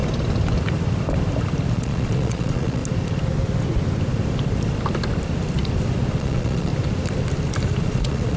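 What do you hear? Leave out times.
A small engine running steadily at low revs in the background, a low pulsing rumble, with scattered faint clicks over it.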